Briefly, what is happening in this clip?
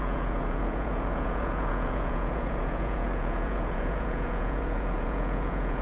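Scania truck's diesel engine running steadily.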